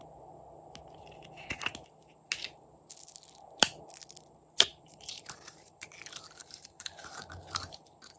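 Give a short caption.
Glittery pink slime being pulled out of its plastic jar and handled, giving irregular sticky clicks and crackles.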